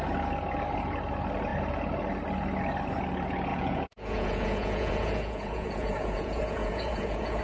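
Tractor-driven wheat thresher running steadily under load as wheat straw is fed into its drum, with the tractor's engine running beneath. The sound cuts out for an instant a little over three and a half seconds in; after that the tractor's low engine hum is stronger.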